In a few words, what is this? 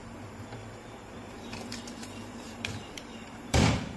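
water tap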